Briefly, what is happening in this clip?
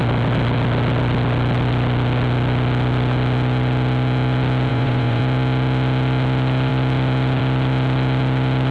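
Motorcycle engine running steadily at cruising speed on the move, under a constant rush of wind and road noise.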